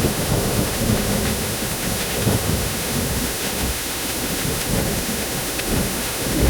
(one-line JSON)
{"title": "Mountshannon, Co. Limerick, Ireland - Thunderstorm", "date": "2013-07-28 16:15:00", "description": "intense thunderstorm with rain, wind, lightening and thunder.", "latitude": "52.68", "longitude": "-8.52", "altitude": "19", "timezone": "Europe/Dublin"}